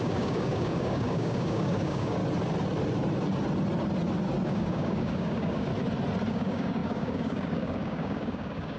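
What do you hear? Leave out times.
Mil Mi-26 heavy helicopter flying low overhead, its rotor and turbine engines loud and steady. Preliminary reports say one of its two engines had failed in flight.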